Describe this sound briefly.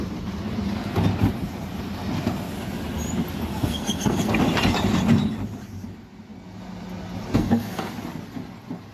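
Rear-loading bin lorry (Mercedes Econic) with Terberg bin lifter and compactor working: engine and hydraulics running, with metallic clanks and rattles.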